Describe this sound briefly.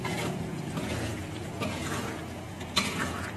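A spoon stirring fish pieces in thick coconut-milk sauce in a stainless steel pan.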